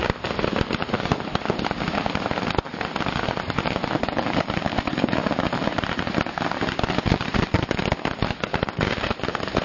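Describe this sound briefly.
Firecrackers going off in a dense, unbroken barrage of rapid bangs and crackles.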